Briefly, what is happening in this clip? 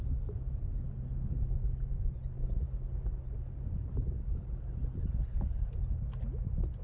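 Wind rumbling on the microphone over choppy water around a small boat, with a steady low hum underneath.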